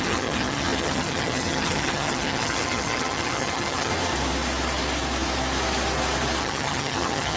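Heavy rain pouring down, a steady dense hiss of rain falling on pavement and splashing into standing water.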